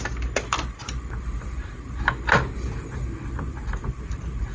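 Scattered small clicks and taps of a screwdriver working a tiny screw on a motherboard's metal M.2 cover, with one sharper click about two and a half seconds in.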